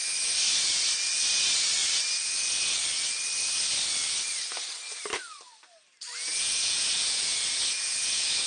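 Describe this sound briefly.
Festool Domino joiner cutting mortises into a plywood edge: its motor runs with a steady high whine over a rushing hiss, the pitch dipping briefly a few times as it plunges.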